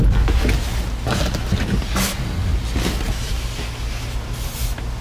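Rear seat back of a 1966 Mustang being pulled loose and lifted out: one loud thump at the start, then a few faint knocks and rustles as it is handled.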